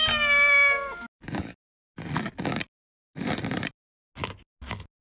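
A cat's meow, one call that falls slightly in pitch, then a knife chopping chocolate on a wooden board in about six short strokes at uneven intervals.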